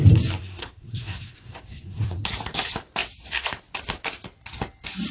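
A thin-cardstock tarot deck being shuffled overhand by hand: a run of quick, irregular card slaps and rustles.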